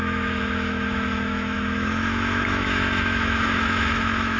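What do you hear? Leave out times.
ATV engine running under way.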